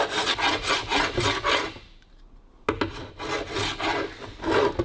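Body file rasping in quick back-and-forth strokes along the edge of an aluminium bonnet panel, about three strokes a second. The strokes stop for about a second about two seconds in, then start again after a click. This is metal finishing: filing the repaired panel down to show up and level its high spots.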